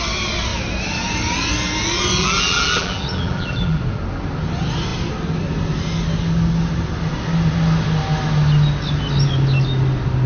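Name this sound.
drone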